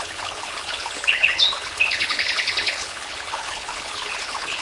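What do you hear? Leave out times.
Small songbirds chirping.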